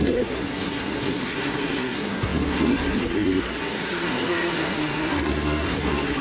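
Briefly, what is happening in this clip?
Dirt bike engine being ridden, its pitch rising and falling several times as the throttle opens and closes, with wind noise.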